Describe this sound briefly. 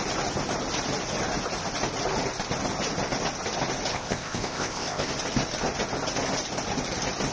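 Hail and rain pelting down hard, a dense steady clatter of hailstones striking hard surfaces.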